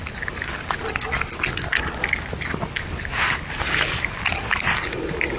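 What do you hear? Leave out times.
A small dog chewing, with faint irregular clicks and crunches of its teeth.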